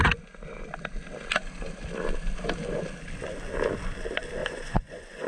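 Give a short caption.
Underwater sound heard through a camera housing as a spear is worked at a reef.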